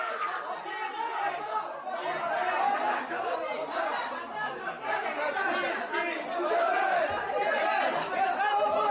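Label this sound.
crowd chatter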